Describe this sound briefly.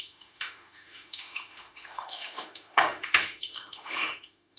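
Close-miked wet eating sounds of two people eating rice and dal with their hands: irregular smacks and clicks of chewing and lips, with squishing of fingers mixing the food.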